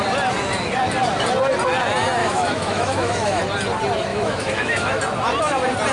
Puerto Lopez, Équateur - fish market